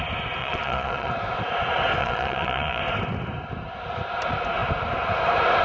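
Strong wind buffeting the microphone on a small rowing boat in choppy water: a loud, steady rush with a gusty low rumble, easing briefly about four seconds in.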